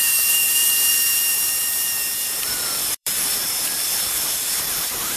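Handheld electric angle grinder (a Tool Shop brand) running steadily with a high whine while grinding down the metal ball stud of a hatch-strut bolt held in pliers. The sound drops out for an instant a little past halfway.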